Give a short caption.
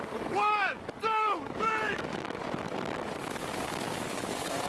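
Cars driving at speed.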